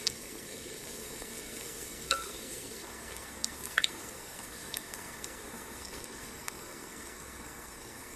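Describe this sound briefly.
Breaded rice croquettes deep-frying in hot oil.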